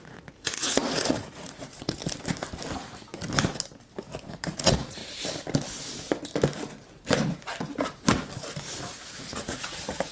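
Cardboard box being cut and opened by hand: packing tape tearing, cardboard flaps scraping and rustling, with a few sharp knocks as the box is handled.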